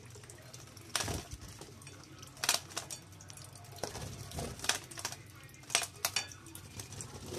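Lovebirds bathing in a shallow glass dish on a tiled floor: sharp clinks and splashes several times at irregular intervals, the loudest a little after two and a half seconds and at about six seconds, over a faint steady trickle of water.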